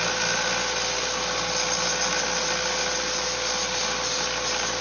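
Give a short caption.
Small benchtop belt sander running while a maple lure body is pressed and worked against the belt, sanding wood with a steady hum.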